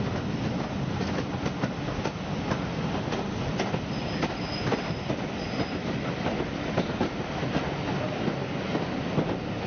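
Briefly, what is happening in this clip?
Steam-hauled passenger train running on curving track, heard from inside a coach: a steady rumble and clatter of wheels over the rails, with a brief wheel squeal on the curve.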